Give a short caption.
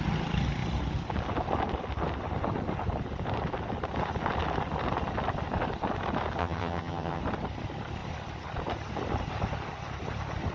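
Motorbike riding heard from the saddle: wind rushing over the phone microphone, with the bike's engine running underneath.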